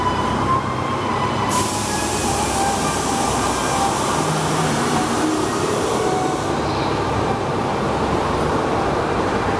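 Amusement park ride train rumbling steadily along its track, with a loud hiss from about one and a half seconds in that stops about six and a half seconds in.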